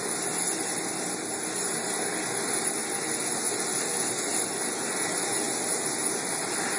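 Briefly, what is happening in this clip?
Jet aircraft engines running on an airport apron: a steady, constant noise with a thin high whine held over it.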